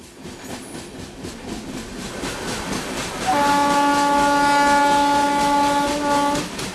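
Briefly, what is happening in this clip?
Train running at speed, wheels clattering over the rails, with several blasts of a locomotive horn.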